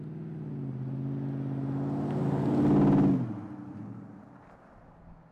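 Ford F-150's 5.0 V8 running through a Magnaflow muffler with the resonator deleted, the truck driving past under acceleration. The engine note builds to its loudest about three seconds in, then drops off and fades away.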